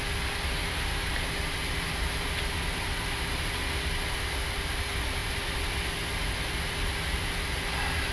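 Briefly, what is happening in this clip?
Steady flight-deck noise of an Airbus A340-300 taxiing slowly: an even rush of cockpit ventilation over a low rumble, with a constant faint hum.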